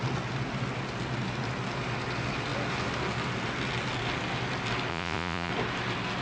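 HO scale model train running along the track: a steady rushing rumble of wheels on rail, with a constant low hum underneath.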